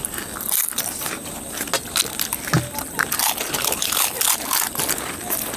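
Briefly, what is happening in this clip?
Two people eating pani puri.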